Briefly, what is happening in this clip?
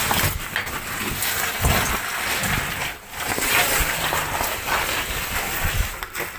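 Rustling, scraping and knocking of a caver clambering through rock boulders with the phone in hand, its microphone rubbing against clothing and rock.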